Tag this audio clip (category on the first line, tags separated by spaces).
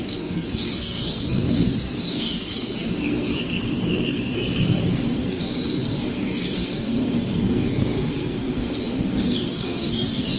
Soundscapes > Nature
data-to-sound artistic-intervention natural-soundscape raspberry-pi Dendrophone phenological-recording nature modified-soundscape sound-installation field-recording alice-holt-forest weather-data soundscape